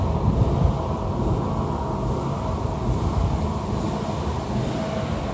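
Steady, low outdoor background noise: a low rumble with a faint hum, and no single event standing out.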